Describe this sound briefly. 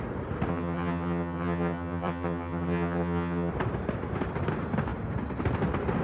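Aerial fireworks display in full barrage: many shells bursting at once in dense, overlapping bangs and crackles over a continuous rumble, with no let-up.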